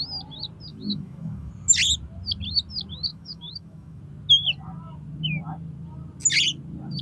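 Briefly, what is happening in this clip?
Oriental magpie-robin (kacer) singing in the rapid, erratic 'konslet' style: short bursts of sharp chirps, quick whistled notes and trills, in irregular phrases with brief pauses between.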